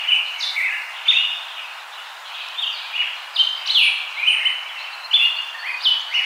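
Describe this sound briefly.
Birds chirping.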